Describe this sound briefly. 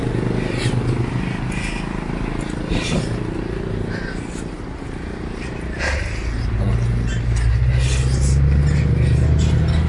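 Wind and road rumble on the microphone from a moving bicycle, with scattered clicks and rattles.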